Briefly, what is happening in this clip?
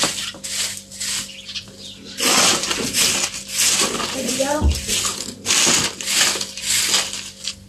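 Straw broom sweeping a packed-dirt yard: runs of short, scratchy strokes.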